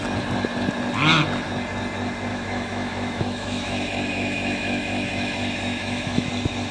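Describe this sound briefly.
Two short, harsh poultry calls.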